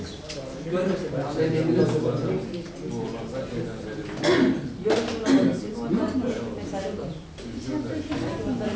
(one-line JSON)
{"title": "berlin, urban hospital - waiting room", "date": "2010-01-10 22:55:00", "description": "urban hospital, emergency unit, waiting room", "latitude": "52.49", "longitude": "13.41", "altitude": "38", "timezone": "Europe/Berlin"}